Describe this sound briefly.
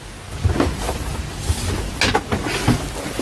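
A handful of sharp knocks and clicks over a low rumble inside a sailboat's cabin.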